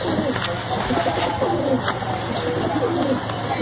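Several domestic pigeons cooing, their low rising and falling calls overlapping, with a couple of short clicks.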